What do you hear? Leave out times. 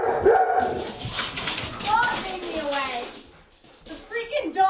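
A dog barking in several loud bursts, with a fainter whine in between.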